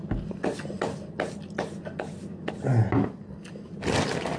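Crisp crunches of potato chips being chewed, evenly spaced at about two or three a second, followed by a short breathy rush near the end.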